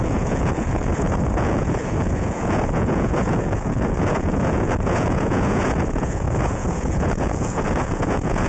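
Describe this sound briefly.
Loud, steady wind buffeting on the microphone of a camera carried by an inline skater moving at speed, mixed with the rumble of skate wheels rolling on asphalt.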